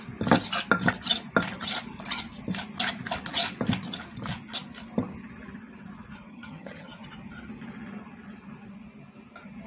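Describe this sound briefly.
Wooden pestle pounding chilies and seasonings in a clay som tam mortar.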